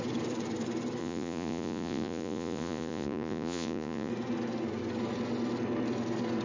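Wood lathe running steadily with a constant motor hum while sandpaper is held against the spinning wooden brush handle, giving a continuous rubbing hiss.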